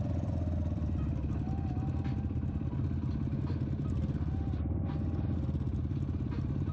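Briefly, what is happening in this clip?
Off-road side-by-side vehicle's engine running steadily while driving, a loud continuous low drone.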